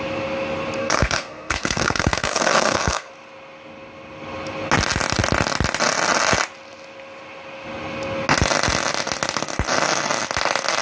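Multipro MIG-MMA/TIG 160 A-SC welder running gasless flux-core MIG with 0.8 mm wire: the arc crackles and sputters in three bursts of about two to three seconds each, stopping abruptly between them.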